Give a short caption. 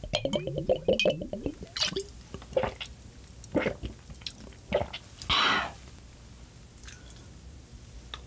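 Close-miked eating sounds: chewing and wet mouth sounds from soft rice cakes and rice, with scattered clicks and taps, likely from the wooden spoon.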